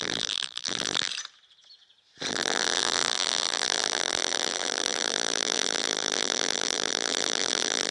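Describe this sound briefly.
Two-stroke chainsaw pull-started with the choke on and the throttle locked at fast idle: two short pulls on the starter cord.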